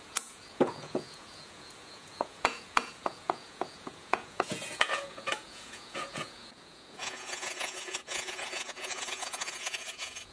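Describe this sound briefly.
Hand reassembly of a single-phase electric motor: a run of sharp clicks and taps as metal and plastic parts of the centrifugal-switch end and end cover are fitted.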